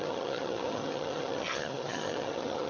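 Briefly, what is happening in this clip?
Steady running noise of a steam frigate's engineering-plant machinery underway: a constant hum with a steady mid-pitched tone. A few short sharp sounds cut through it.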